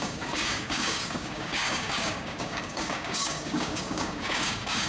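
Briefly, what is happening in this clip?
Loaded container flat wagons of a freight train rolling past, their wheels clacking steadily over rail joints.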